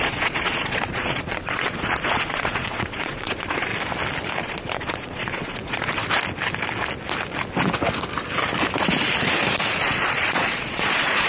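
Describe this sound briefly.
Aluminium foil being crumpled and folded by hand, crinkling in spells.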